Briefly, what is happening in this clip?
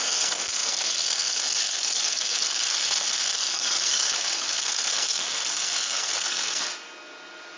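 Steady hum of the Parkside PMSG 200 A2 welder.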